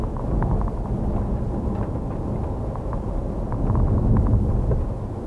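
Car driving along a lane, heard from inside the cabin: a steady low rumble of tyres and engine, with scattered light ticks and rattles.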